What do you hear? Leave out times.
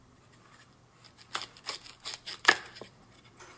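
Chef's knife slicing through fennel stalks and tapping the wooden cutting board.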